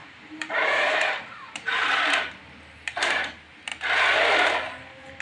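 Small electric drive motor and plastic gearbox of a toy RC dump truck whirring in short stop-start bursts, about five, each under a second long, as the truck is driven in short moves.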